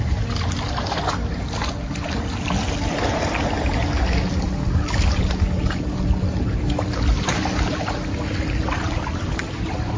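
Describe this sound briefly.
Seawater lapping and trickling among shoreline rocks over a steady low rumble.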